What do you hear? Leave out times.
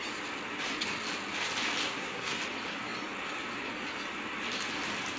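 A plastic shopping bag rustling and crinkling as a hand rummages through the clothes inside it, with irregular louder crackles.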